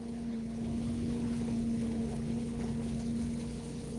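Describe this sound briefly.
Billy Goat debris vacuum loader's 18 hp V-twin engine running steadily soon after a cold start.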